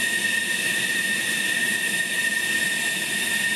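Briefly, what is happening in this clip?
F-16 fighter jet's engine idling: a steady, loud jet whine with a high-pitched tone over a constant roar.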